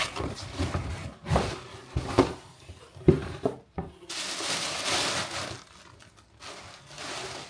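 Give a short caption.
A cardboard parcel being opened by hand: sharp tearing and crackling of packing tape and box flaps.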